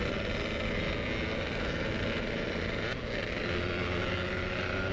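Motorcycle engine running steadily at road speed, heard from the rider's own bike, with wind noise over the microphone; the engine sound dips briefly about three seconds in and then carries on at a slightly lower pitch.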